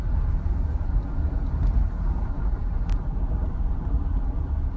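Steady low rumble of a car interior, engine and road noise picked up by a phone microphone. A faint click comes about three seconds in.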